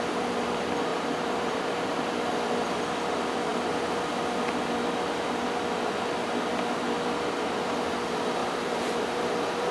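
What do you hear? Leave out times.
Monarch 10EE precision lathe running under power: a steady mechanical whir with a faint steady hum.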